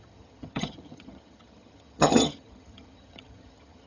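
Metal clicks and clanks from a steel pipe wrench working a brass nipple loose from a galvanized fitting: a sharp click about a second in, then a louder clank with a brief metallic ring a little after two seconds, with light ticks between.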